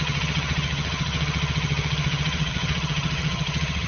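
FB Mondial Flat Track 125's single-cylinder, four-stroke engine idling steadily, with an even, rapid pulse.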